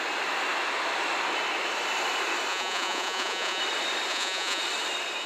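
Slow-moving train of an HD300 shunting locomotive pushing an EF66 electric locomotive and a container wagon on curved track: steady rolling noise of wheels on the rails, with a faint high wheel squeal on the curve.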